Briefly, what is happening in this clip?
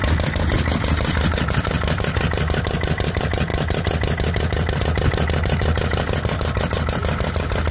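Small vertical-cylinder model gas engine running steadily, its exhaust popping in a fast, even beat.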